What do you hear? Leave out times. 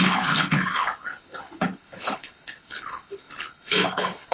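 Crisp fried papad being bitten and chewed close to the microphone.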